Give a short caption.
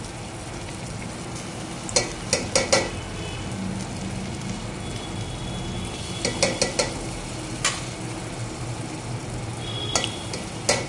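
A metal ladle stirring and scraping in a metal pot.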